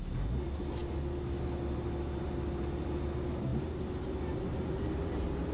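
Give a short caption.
Sherp amphibious ATV's diesel engine running steadily under load, heard from on board, with a steady whine over the engine note.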